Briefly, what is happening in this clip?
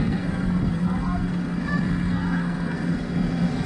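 Wind on the microphone and road noise from a bicycle ride, with motor traffic passing.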